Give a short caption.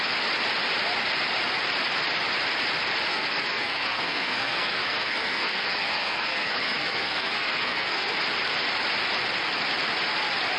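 Theatre audience applauding: dense, steady clapping that keeps up without a break.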